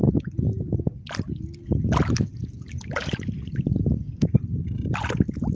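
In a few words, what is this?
water splashing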